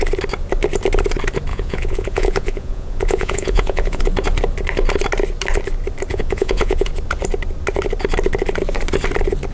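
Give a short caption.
Continuous fast typing on a YMDK YMD75v3 mechanical keyboard fitted with lubed Durock Dolphin silent linear switches and DSA dye-sub keycaps. It makes a dense, steady stream of keystrokes with only a few very brief pauses.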